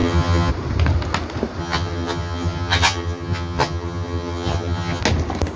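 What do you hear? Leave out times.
Plastic Blu-ray case being handled and closed: a scattered series of sharp plastic clicks and taps.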